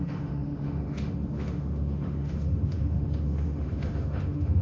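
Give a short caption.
Soft rustles and light knocks from a baby monkey scrambling down a wall onto a tiled floor.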